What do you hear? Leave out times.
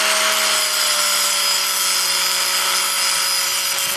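Electric angle grinder running continuously, grinding off the ends of steel bolts.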